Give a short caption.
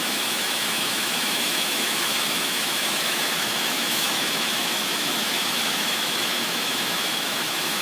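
Routech Accord 30 FX CNC machining centre routing wood: a loud, steady rushing noise with a thin high whine from the spindle that holds constant throughout.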